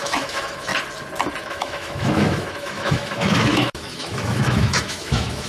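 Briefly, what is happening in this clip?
A kitchen knife chopping greens on a wooden cutting board: scattered sharp knocks of the blade on the wood.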